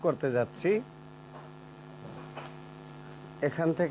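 Steady electrical mains hum, a low buzz with a ladder of even overtones, running under a man's speech in the first second and again near the end.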